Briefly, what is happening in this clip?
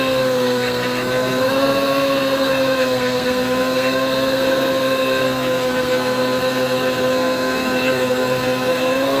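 Brushless motors and propellers of a mini carbon-fibre FPV multirotor, heard from on board, droning steadily at one pitch.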